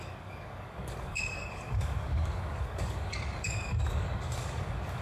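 Badminton singles rally on a wooden sports-hall floor: two short sneaker squeaks, and two heavy thuds of footfalls as a player lunges, with a few light clicks in between.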